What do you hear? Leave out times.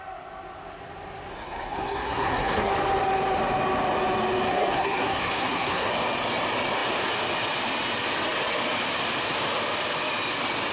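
Freight wagons rolling steadily past with wheel clatter.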